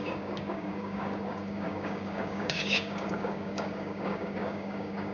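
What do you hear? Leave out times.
A metal spoon knocking and scraping against a stainless steel pot as cooked chicken masala is spooned onto a layer of rice.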